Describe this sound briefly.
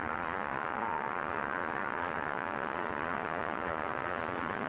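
Steady motorway traffic: a continuous hiss of tyres on the road surface.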